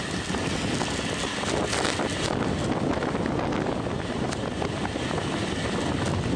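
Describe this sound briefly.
Steady wind rushing over the microphone of a camera moving along a road, mixed with road rumble. A few brief knocks or rattles come through.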